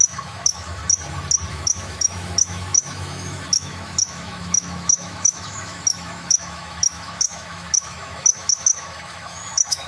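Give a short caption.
Male Van Hasselt's sunbird (kolibri ninja) calling.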